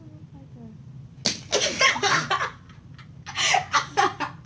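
A sudden smack about one and a half seconds in, as the water-bottle prank goes off and splashes one girl, then girls' shrieking laughter in two loud bursts.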